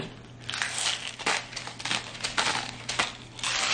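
Hand-turned spice mill grinding salt and pepper into the soup: a run of irregular gritty crunches, densest near the end.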